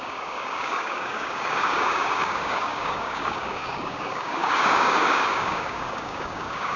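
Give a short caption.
Small waves washing in over sand and rocks at the water's edge.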